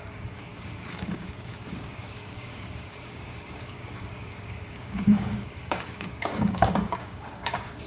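Samoyed puppy eating ice from a stainless steel bowl: ice pieces clicking and knocking against the metal as it licks and chews. The sounds are light and scattered at first, then a run of louder sharp clicks and knocks comes in the last few seconds.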